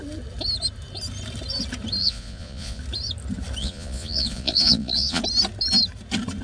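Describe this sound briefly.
Pigeon squab squeaking in short, high, repeated peeps while being fed beak-to-beak by the adult pigeon, with soft low thumps underneath.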